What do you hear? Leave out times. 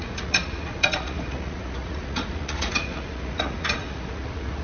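Irregular sharp clicks and light taps of small hard objects being handled on the metal parts of a stone bead milling machine, over a steady low hum.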